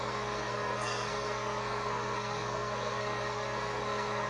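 Steady low hum with a few fixed tones under a faint hiss, like a motor or mains hum, and one faint click about a second in.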